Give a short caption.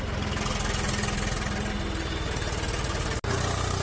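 A heavy machine's diesel engine running steadily at low to moderate revs, its pitch shifting a little.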